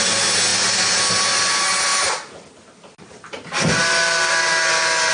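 Makita cordless drill-driver backing out the screws that hold a built-in dishwasher in its cabinet, running twice in steady spells of a few seconds with a short pause between.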